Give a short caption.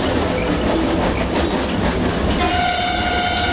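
LDH diesel-hydraulic locomotive heard from inside the cab, its diesel engine running steadily over continuous track noise.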